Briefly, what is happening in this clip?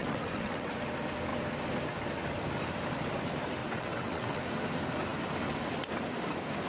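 Kubota DC93 combine harvester running steadily while cutting and threshing rice, a continuous engine and machinery din.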